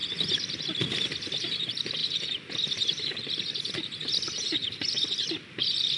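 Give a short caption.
Black stork nestlings begging at the nest.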